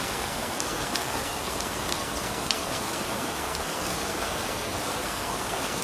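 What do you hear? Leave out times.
Steady rain falling: an even hiss with scattered sharp ticks of single drops.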